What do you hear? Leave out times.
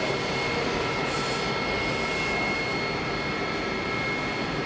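Washington Metro 7000-series railcar heard from inside as it runs into a station: steady running noise of wheels and motors.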